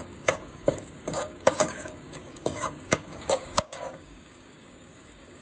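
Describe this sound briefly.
Metal slotted spoon stirring onion-tomato masala in a frying pan, clinking and scraping against the pan over the steady sizzle of the frying.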